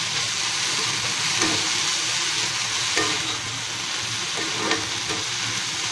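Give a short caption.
Mint leaves with roasted dals, dried red chillies and garlic sizzling steadily in oil in a granite-coated frying pan, being sautéed down until dry. A spatula scrapes across the pan a few times.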